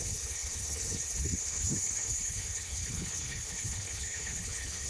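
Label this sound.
aerosol spray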